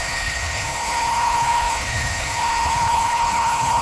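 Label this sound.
power tool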